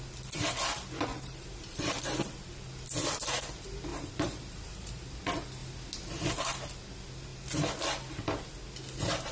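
Kitchen knife slicing through raw chicken thigh on a plastic cutting board as the fat is trimmed off: a string of short, faint cuts and taps, roughly one a second.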